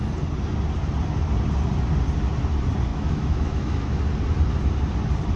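Steady low rumble of background noise, even throughout, with nothing standing out above it.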